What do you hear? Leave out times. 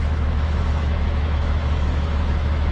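Engine running steadily with an even low hum.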